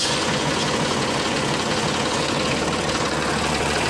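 Tractor engine running with a steady, rapid knocking chug.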